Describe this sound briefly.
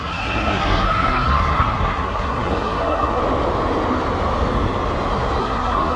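An Indian Railways train of blue passenger coaches passing close by at speed.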